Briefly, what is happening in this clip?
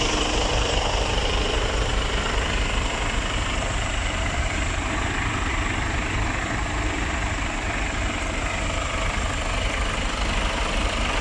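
Mercedes Actros 2548 tractor unit's 480 hp Euro 6 straight-six diesel idling steadily, a low even rumble.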